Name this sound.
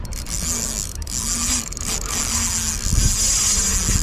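fishing reel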